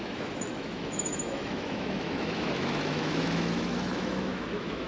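City street noise with a vehicle passing, its low hum growing a little louder around the middle and then easing.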